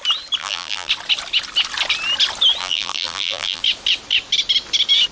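Little grebe chicks giving a rapid, continuous series of short, high-pitched begging peeps, about five a second, some rising or falling in pitch. The peeps cut off suddenly near the end.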